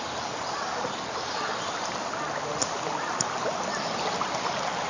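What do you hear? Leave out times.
River water flowing steadily over its bed, a continuous rushing babble.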